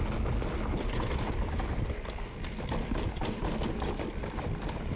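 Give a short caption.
Mountain bike descending a dirt singletrack: wind rushing on the camera's microphone, tyre noise on the dirt, and the bike rattling and knocking over bumps.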